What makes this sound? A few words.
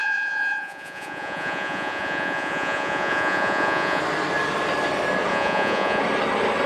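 diesel locomotive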